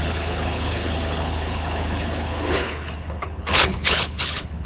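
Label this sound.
tractor engine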